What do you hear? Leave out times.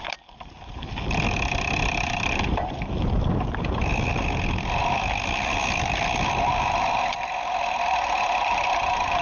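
Propain Tyee mountain bike riding fast over dirt and gravel, heard from a camera mounted on the bike. Knobby tyres rumble over the ground.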